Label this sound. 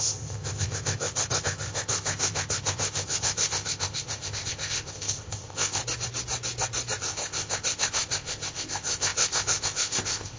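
colored pencil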